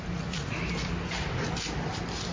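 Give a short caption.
Dry hay and fallen leaves rustling and crackling in quick, irregular crunches as a cat paws and noses through them.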